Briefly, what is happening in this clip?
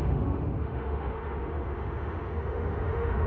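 Fighter jet's engine noise from a low display pass.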